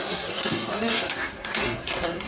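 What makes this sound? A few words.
skateboard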